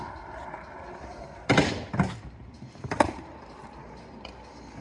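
Skateboard wheels rolling steadily over concrete, with three sharp loud knocks about two, two and a half and three seconds in.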